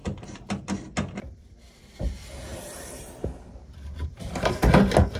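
Flat-blade screwdriver tightening a worm-gear hose clamp on a foil dryer vent duct: a quick run of small metallic clicks. Then a louder knock and scrape of handling near the end.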